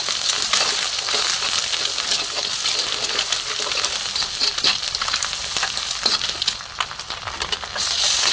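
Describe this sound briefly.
Pork and egg stir-frying in hot oil in a steel wok: a steady sizzle, with the metal spatula scraping and clicking against the wok.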